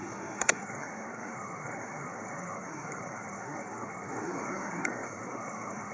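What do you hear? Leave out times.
Pickup truck running, heard from inside the cab: a steady engine and road noise, with three short sharp clicks.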